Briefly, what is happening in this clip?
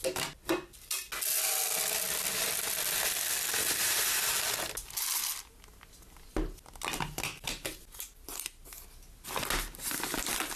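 Small plastic snack packets crinkling and being torn open by hand, with many sharp crackles and clicks.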